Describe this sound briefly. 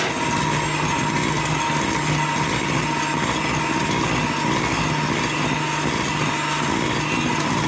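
Electric hand mixer running steadily, its beaters working sifted flour and cocoa powder into brownie batter in a steel bowl.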